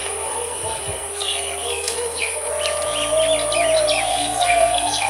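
Small birds chirping busily, a rapid string of short, quick calls starting about a second in, over a steady high whine.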